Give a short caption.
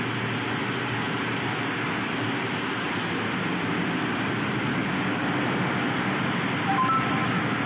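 Rotary drum compost sieve (trommel) running on test, a steady mechanical drone of its drive and turning mesh drum.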